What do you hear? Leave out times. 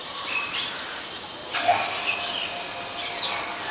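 Many birds chirping, with short, high calls packed closely throughout.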